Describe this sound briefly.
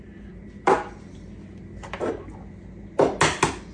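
Raw eggs being tapped, cracked open and dropped one after another into a stainless-steel stand-mixer bowl. The sound is a series of sharp knocks and cracks, some in quick little clusters, with pauses between them.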